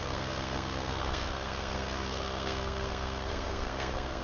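Paramotor engine and its repaired carbon-fiber propeller running steadily at a constant throttle in flight.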